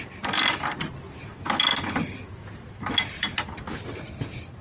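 Ratchet wrench clicking in several short runs as it turns the mounting bolt of a truck shock absorber.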